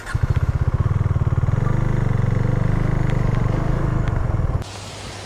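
A vehicle engine running close by with a rapid low pulsing beat, its pitch stepping up about one and a half seconds in. It stops abruptly about four and a half seconds in.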